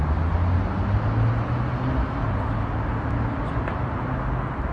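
Steady low rumble of station and city background noise with a low hum, and no train passing yet.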